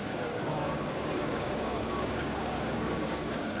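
Din of a crowded trade-show hall, many voices at once, with gas flame effects firing overhead: a low rumble for a couple of seconds and a brief hiss near the end.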